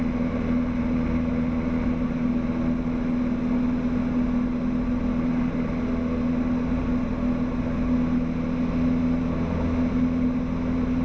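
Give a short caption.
Cessna 152's four-cylinder Lycoming O-235 engine and propeller running at a steady pitch in flight, heard inside the cabin as a constant drone.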